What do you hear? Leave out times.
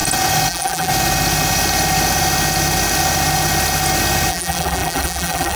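CTV36 milling and drilling machine running steadily.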